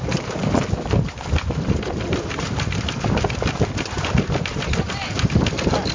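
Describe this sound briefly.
Strong wind buffeting the microphone on a sailing yacht's deck, with a slack sail flapping in the wind and giving irregular knocks.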